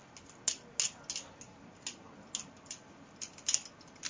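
Benchmade 42 balisong being flipped: an irregular string of about ten sharp metallic clicks as the handles swing around and strike the blade tang and each other.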